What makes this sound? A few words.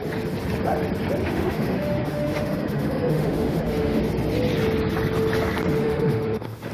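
car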